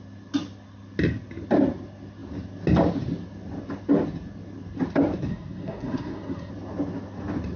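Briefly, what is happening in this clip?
Beko WTK104121W front-loading washing machine in the wash phase of an Eco 40 cycle.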